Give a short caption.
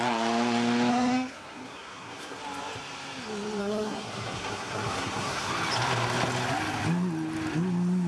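Off-road rally cars racing past on a dirt stage, their engines revving up and down repeatedly through gear changes.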